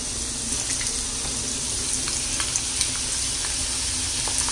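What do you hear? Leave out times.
Long-sliced onions deep-frying in hot oil in a kadai: a steady sizzle with scattered small crackles.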